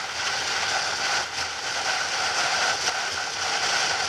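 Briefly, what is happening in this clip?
Motorcycle engine running at road speed, with wind rushing over a helmet-mounted camera.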